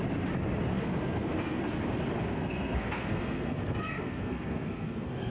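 Freight train wagons rolling past close by: a loud, steady rumble and rattle of wheels on the rails.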